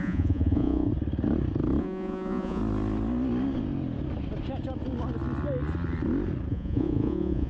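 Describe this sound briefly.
GasGas EC350F single-cylinder four-stroke enduro engine under way, its revs rising and falling again and again with the throttle through turns and short straights.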